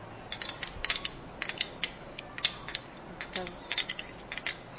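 Metal spoon clinking and scraping against a dish: quick clusters of light, sharp clicks, several a second, as cream is scooped and spread.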